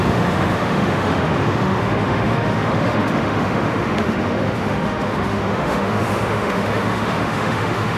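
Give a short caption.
Road traffic: vehicles running and passing, with a steady engine hum underneath.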